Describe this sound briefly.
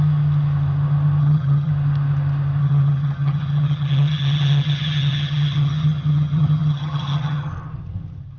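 Supercharged Toyota 86's flat-four engine revving up and down in quick throttle changes.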